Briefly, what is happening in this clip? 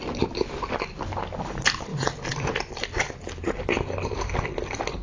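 Close-miked chewing of a breaded, deep-fried Korean hot dog: crisp crunching and wet mouth clicks in a steady, uneven stream.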